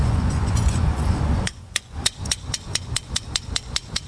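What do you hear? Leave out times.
Wooden baton knocking on the spine of a knife to split fatwood.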